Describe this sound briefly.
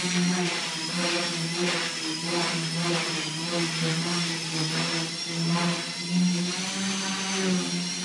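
Axe 100 SS micro RC helicopter in flight: its brushless motor and spinning rotors give a steady whine that wavers slightly in pitch and swells briefly now and then as it is flown.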